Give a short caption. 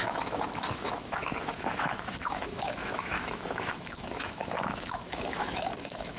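Close-miked wet chewing of a mouthful of mixed rice, with dense clicking and smacking mouth sounds throughout.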